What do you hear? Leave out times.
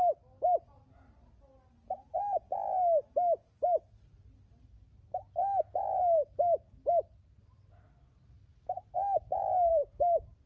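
Spotted dove cooing.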